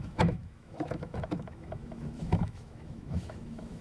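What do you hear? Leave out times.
A person climbing off a wooden dock into a plastic Hobie Revolution 13 kayak: irregular knocks, bumps and scuffs of the hull, fittings and waterproof clothing as he shifts his weight in.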